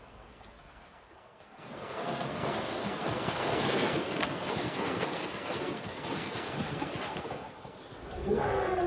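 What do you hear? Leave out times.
Heavy, choppy splashing of water as a herd of zebras moves through river shallows, many short splashes running together.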